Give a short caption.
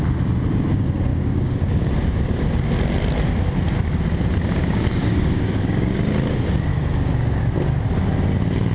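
Motorcycle engines running at low revs during slow group riding: the BMW F800GS's parallel twin close to the microphone, with other motorcycles alongside.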